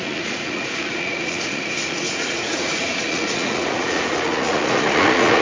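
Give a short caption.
Running sound inside a Tokyu 5000 series subway car in a tunnel: steady whine from its Hitachi IGBT-VVVF traction drive over wheel-and-track rumble.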